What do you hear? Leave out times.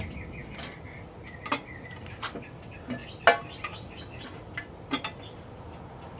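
Irregular metallic clinks and knocks from a wrench on the bolts and from the aluminium inverter cover of a Nissan Leaf drive unit being worked loose and lifted off.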